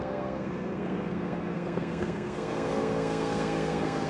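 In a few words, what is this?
motorcycle engine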